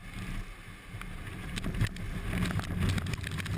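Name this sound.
wind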